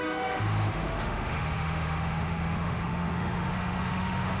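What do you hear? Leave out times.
Multi-tone air horn on a Dodge D600 dump truck, sounded in a string of blasts.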